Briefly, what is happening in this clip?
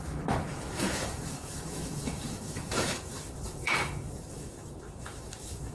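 Scattered knocks and clicks of things being handled while engine oil is being refilled.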